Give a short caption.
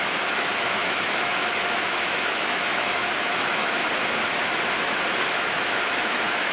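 Automatic tunnel car wash running: a loud, steady hiss of water spray and wash machinery, with a faint constant whine underneath.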